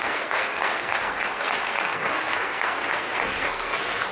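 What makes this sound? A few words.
audience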